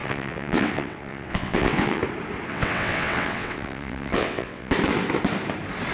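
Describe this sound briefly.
Aerial fireworks display: about six sharp bangs of shells bursting, some in quick pairs, with steady crackling hiss from glittering effects between them.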